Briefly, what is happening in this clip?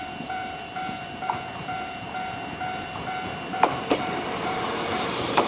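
A Japanese level crossing's warning bell rings.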